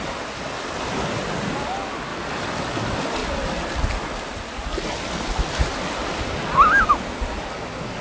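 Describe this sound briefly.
Small waves washing steadily onto a sandy shore.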